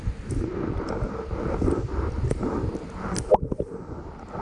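Muffled underwater sound of shallow sea water heard through a submerged action camera: a low, churning rumble with scattered sharp clicks and pops.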